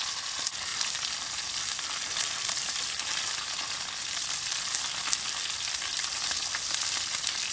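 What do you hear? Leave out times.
Sirloin steak sizzling steadily in a frying pan, an even high hiss.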